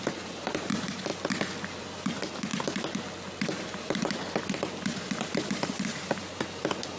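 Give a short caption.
Flower King 100-shot Multi Color Blooming Flower firework cake firing, a very quiet cake.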